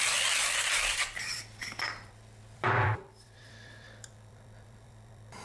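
King Grinder K4 hand coffee grinder being cranked, its burrs crunching beans at a fine espresso setting, stopping about a second in. Then one loud, sharp knock about two and a half seconds in, a couple of fainter clicks near the end.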